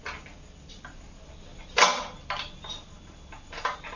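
Scattered clicks and light taps of an insulated electrical wire being handled and pushed into the neutral link of a plastic MCB distribution box, with one sharper click about one and a half seconds in.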